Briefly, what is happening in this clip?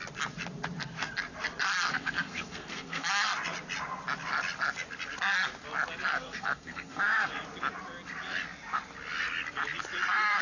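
A flock of Indian Runner ducks quacking on and off.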